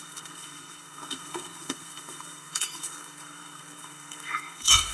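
Fingers folding a thin wonton wrapper, with faint small clicks and rustles over a steady low hum. Near the end comes a sudden loud clatter of dishes.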